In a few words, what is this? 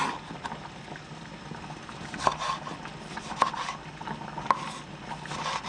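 knife chopping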